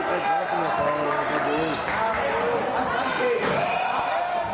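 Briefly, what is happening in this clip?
Many spectators' voices talking over one another in a sports hall.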